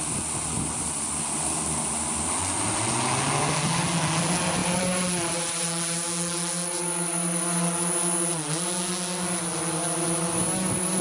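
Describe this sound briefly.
Quadcopter drone's motors and propellers buzzing close to the microphone.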